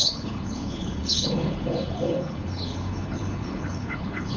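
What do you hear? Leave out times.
Birds chirping outdoors.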